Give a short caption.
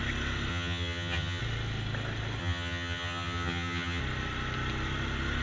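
ATV engine running at low trail speed, its pitch rising and falling gently as the throttle is worked.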